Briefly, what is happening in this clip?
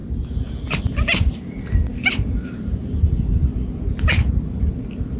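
Scottish Fold kitten chattering at birds: four short, high chirps, the first two close together. This is the excited prey-call cats make at birds they cannot reach.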